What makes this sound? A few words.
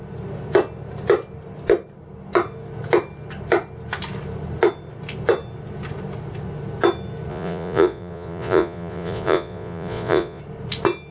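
mallet and chisel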